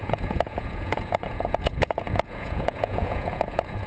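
Wind and road noise on a bicycle-mounted action camera while riding, with many irregular sharp clicks and knocks as the bike and camera mount rattle over the pavement.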